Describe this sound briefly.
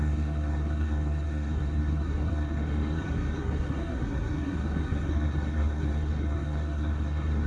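Boeing 737-700's CFM56-7B turbofan engines and airflow heard inside the cabin during the climb after takeoff: a loud, steady low drone with a set of steady whining tones over it.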